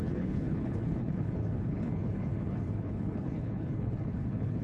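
Airbus A330-300 heard from inside the passenger cabin at the start of its takeoff roll: a loud, steady, deep engine and rolling noise as the jet accelerates down the runway, with a faint rising whine near the start.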